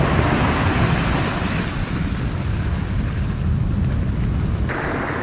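Wind buffeting the camera microphone over the wash of sea waves breaking on rocks, a steady rumbling noise. It changes abruptly about five seconds in.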